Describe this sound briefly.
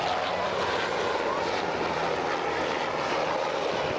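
Military helicopter flying low past the crowd, its rotor and engine running steadily and loudly.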